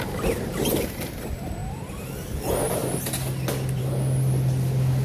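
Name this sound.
RC truck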